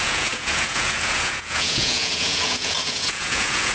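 Chicken pieces in a cornstarch-thickened sauce sizzling in a frying pan as a metal spatula stirs them, with a few clicks of the spatula against the pan.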